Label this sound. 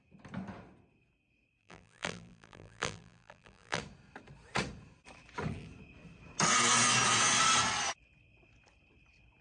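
wood knocking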